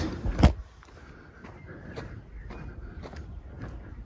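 A sharp knock of a hand-held phone being moved, just under a second in, then faint footsteps on an asphalt path, about two steps a second.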